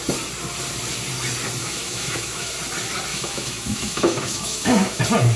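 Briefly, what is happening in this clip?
Meatballs frying in a pan with a steady sizzle, broken by scattered knocks and scrapes of a utensil against the pan.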